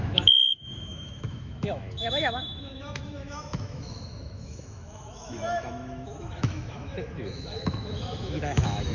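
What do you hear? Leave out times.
Basketball game in a sports hall: the ball bouncing on the hardwood court, short sneaker squeaks and players' voices, echoing in the hall.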